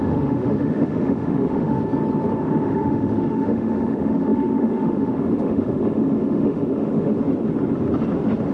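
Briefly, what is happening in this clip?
Works drezine (motorised rail trolley) running along the track, a steady engine and wheel rumble.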